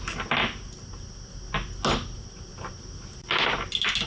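A few short clicks and rustles of fishing tackle being handled on a workbench, with a quick cluster near the end as things on the bench are picked up and moved.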